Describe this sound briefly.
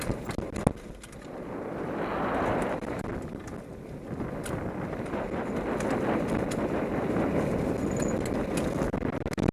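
Hardtail mountain bike descending a dirt trail: tyres rolling and skidding over earth and dry leaves, with the chain and frame rattling and sharp knocks over bumps.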